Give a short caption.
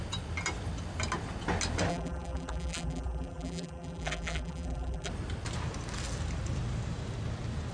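Irregular light clicks and knocks from a three-phase electric motor being handled and shifted by hand on a wooden bench, over a steady low rumble.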